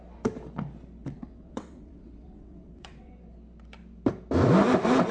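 A few light clicks and knocks of the plastic blender jar being handled, then about four and a half seconds in the blender motor switches on and runs loud, churning a thick tapioca-starch and egg batter that is too heavy for its weak motor.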